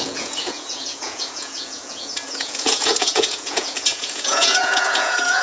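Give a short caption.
Small birds chirping.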